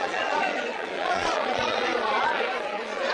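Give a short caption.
Several people talking at once: steady, overlapping chatter of many voices with no single speaker standing out.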